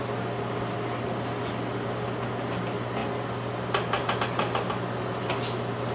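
Spatula scraping and tapping against a skillet while rice is turned, a quick run of about eight clicks about three and a half seconds in and one more shortly after. Under it a steady low hum.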